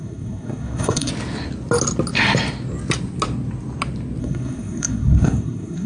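Light metal clicks and taps from a new piston and its wrist pin being handled and fitted onto the connecting rod of a Shingu chainsaw's two-stroke engine, about six sharp clicks in the first half, then a few soft low bumps as the piston is set down over the crankcase near the end.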